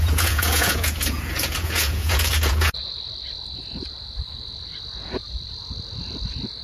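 Wind buffeting the microphone, a heavy low rumble with gusty noise, cuts off abruptly about a third of the way in. It gives way to a quiet background with a steady high-pitched insect trill.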